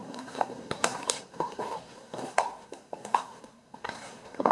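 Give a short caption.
Metal spoon and fork tossing a rice salad with tuna, corn, peas and mayonnaise in a bowl: soft, irregular clinks and scrapes of the utensils with wet stirring of the rice.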